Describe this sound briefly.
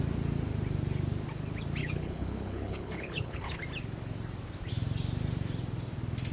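Bulbuls calling around a caged decoy: scattered short chirps.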